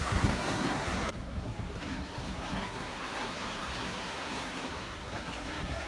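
Wind buffeting the microphone over choppy sea waves washing against a breakwater of concrete blocks.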